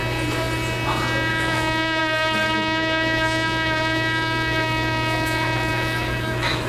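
Hydrogen flame burning at the small hole atop a copper can, singing with a steady hum rich in overtones. Air is drawn in at the bottom as the hydrogen burns, so the hydrogen–air mixture inside keeps shifting toward an explosive one. The tone swells louder about one and a half to two and a half seconds in, then eases back.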